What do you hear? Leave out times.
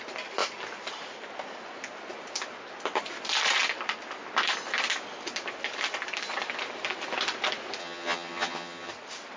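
Raindrops tapping on a tent with a steady rain hiss.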